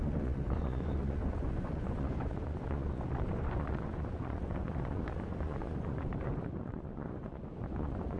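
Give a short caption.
Wind buffeting the microphone of a camera on a safari vehicle driving along a rough dirt track, with the vehicle's rattles and jolts coming through as many sharp clatters.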